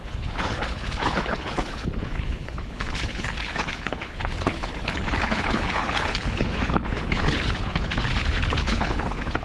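Mountain bike descending a rough, rocky forest trail at speed: tyres rolling and crunching over stones and roots, with a constant run of small knocks and rattles from the bike. Wind buffets the camera microphone throughout.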